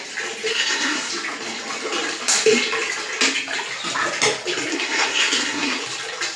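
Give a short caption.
Liquid culture pouring from an upturned plastic bottle into a drum of water, a continuous splashing pour with irregular splashes.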